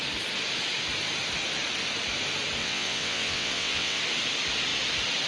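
Steady rushing of flowing water, an even hiss with no change in level.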